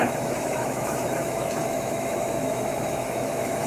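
Water running steadily from a handheld shower sprayer onto a wet dog's coat in a bathtub, a steady hiss with a faint tone under it. A short sharp knock sounds just after the start.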